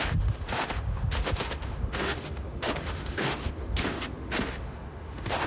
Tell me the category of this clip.
Sound effects > Human sounds and actions